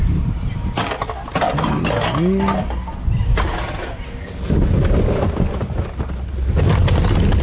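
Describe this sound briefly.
Hands rummaging through rubbish in a wheelie bin: plastic bags rustling and crinkling while bottles and containers knock and clink against one another in quick, irregular strikes.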